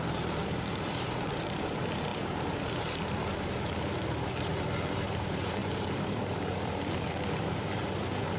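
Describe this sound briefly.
Helicopter running steadily overhead, its rotor and engine making a continuous loud drone with no change in pitch.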